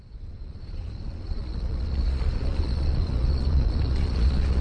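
Outdoor city ambience fading in from silence over the first two seconds: a low rumble underneath, with a steady high chirring of insects.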